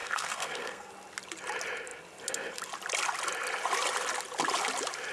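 A large hooked brown trout thrashing in shallow water at the bank, several separate splashes over a steady wash of moving water.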